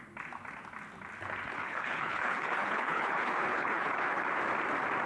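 Audience applauding: a few scattered claps that build within about two seconds into steady applause.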